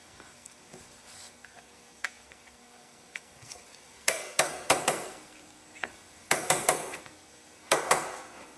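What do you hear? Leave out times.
Small hammer tapping a punch to drive out the roll pin at the back of a Smith & Wesson M&P pistol frame, the pin that holds the sear housing block. A few short groups of light taps come first.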